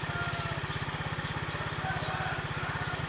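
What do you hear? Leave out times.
An engine running steadily, with a fast, even low throb. Short faint chirps are heard above it.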